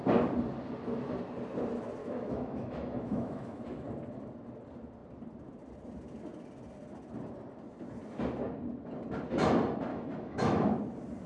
Gdańsk, Poland - Most / Bridge 3
Most / Bridge 3 rec. Rafał Kołacki
8 June 2015, ~12:00